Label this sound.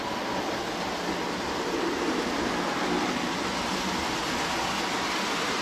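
toy train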